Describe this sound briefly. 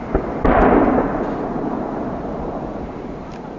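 Aerial fireworks shells booming.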